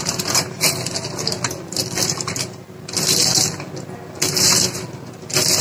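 Aluminium foil crinkling faintly as a soft coconut roll is rolled across it, in several short rustles, the longer ones in the second half.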